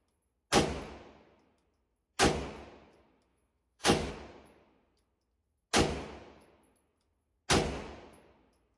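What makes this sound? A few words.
pistol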